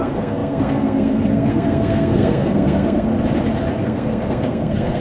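Mercedes-Benz Citaro Facelift city bus's diesel engine idling steadily while the bus stands at a stop, a continuous low drone with a steady hum.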